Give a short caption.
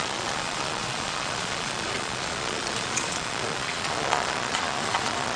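Rottweiler chewing and crunching a raw mackerel.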